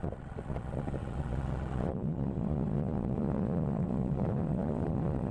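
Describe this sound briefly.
Honda motorcycle's small single-cylinder engine running steadily while the bike rides along, with road noise throughout.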